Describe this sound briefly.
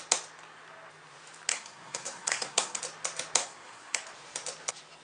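Typing on a computer keyboard: short, irregular bursts of keystrokes.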